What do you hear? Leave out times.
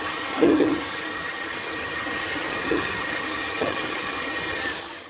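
Electric hot-air heat gun blowing steadily, its fan giving a constant whine, as it heat-shrinks a PET bottle onto a wooden mould.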